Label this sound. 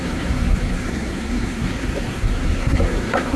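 water splash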